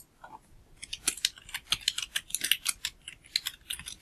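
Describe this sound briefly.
Computer keyboard typing: a short flurry of clicks.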